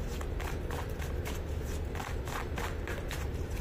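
A deck of tarot cards being shuffled by hand: a faint, irregular patter of cards riffling and tapping against each other, several light clicks a second, over a steady low hum.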